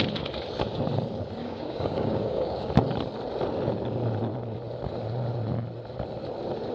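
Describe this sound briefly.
A Plarail battery toy train running on plastic track: its small electric motor and gears whirring steadily as the wheels rattle along the plastic rails, with occasional sharp clicks.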